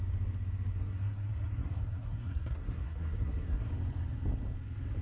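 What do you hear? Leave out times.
Honda Transalp XL 600V's V-twin engine running at steady, moderate revs while riding, its pitch rising and falling a little with the throttle.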